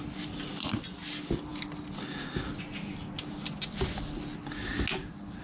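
Magnetic engine-oil drain plug on a KTM 690 Enduro R being unscrewed by hand, with a few sharp metal clicks as it comes free, the loudest about four and a half seconds in. Warm oil begins to run from the drain hole into a plastic drain basin.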